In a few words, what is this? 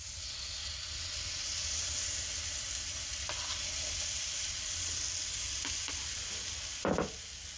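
sizzling batter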